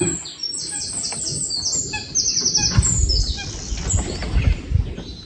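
Small songbirds singing in quick, high, repeated series of short notes, over a soft low rumble of outdoor background noise.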